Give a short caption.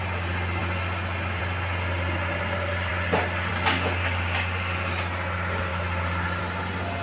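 A train running, heard from inside the coach at an open window.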